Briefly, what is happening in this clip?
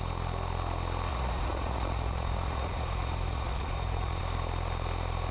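Align T-REX 600E Pro electric RC helicopter heard from a camera on its canopy in flight, running on a 6S pack: a steady rotor hum with a high, steady motor whine above it. Wind buffets the microphone throughout.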